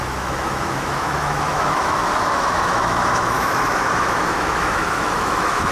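Distant vehicle noise: an even rushing sound that swells over a couple of seconds, holds, then eases.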